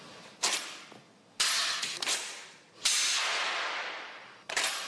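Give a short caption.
A run of about seven sharp, sudden reports from a VKS Vykhlop 12.7 mm suppressed sniper rifle firing subsonic rounds, each dying away in a fading echo.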